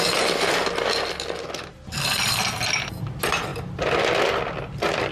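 Ice cubes clattering and clinking as they are scooped and stirred in a freezer's ice bin, in several spells of rattling.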